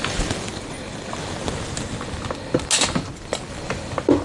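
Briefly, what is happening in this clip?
Light handling noise: scattered small clicks, rustles and scrapes.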